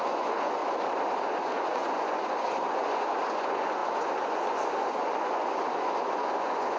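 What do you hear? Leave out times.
A moving train making steady, even running noise on the rails.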